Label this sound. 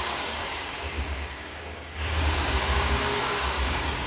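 wind noise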